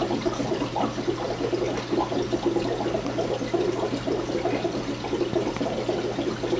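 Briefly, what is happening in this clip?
Aquarium air-bubble curtain bubbling in a 55-gallon freshwater tank: a steady, busy fizzing and trickling of water, over a constant low hum.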